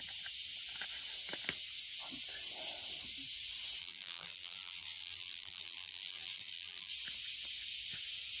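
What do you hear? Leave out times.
Dense insect chorus: a steady, high-pitched drone that runs without a break. Over it come scattered short clicks and crunches of cats chewing food from a plate.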